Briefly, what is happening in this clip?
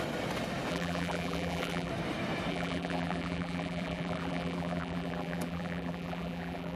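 Norfolk Southern freight train of covered hopper cars rolling past, steel wheels clattering steadily over the rails.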